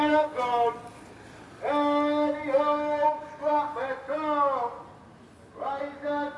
Soundscapes > Urban
Splott - Any Old Scrap Metal - Habershon Street
Recorded on an iPhone SE.
splott, wales